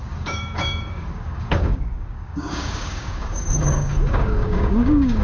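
Vintage electric tram: a few knocks, then a short hiss of compressed air from its air brakes about two and a half seconds in, followed by a brief high squeal and its running rumble growing louder as it gets under way.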